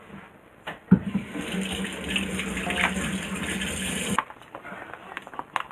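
Water running from a kitchen tap into a stainless sink for about three seconds, starting just after a knock and cutting off suddenly. It is followed by faint light ticks and rustles.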